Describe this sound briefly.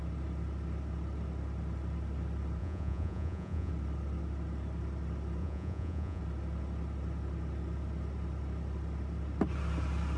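Truck's diesel engine idling steadily, heard from inside the cab.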